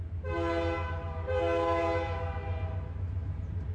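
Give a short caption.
Diesel locomotive's multi-chime air horn (a Nathan K3) blowing a series of long and short blasts, some in close pairs, over the steady low rumble of the approaching train.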